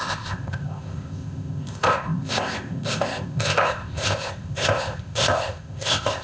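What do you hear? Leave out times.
Large kitchen knife slicing an onion on a wooden cutting board: a series of cuts, each ending in a knock of the blade on the board.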